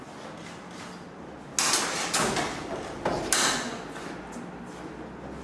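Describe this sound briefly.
Metal-bladed longswords clashing during a sparring bout.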